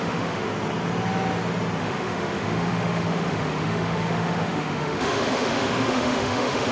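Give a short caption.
Steady machinery noise of a cargo loader working at a C-17's cargo ramp on the flight line.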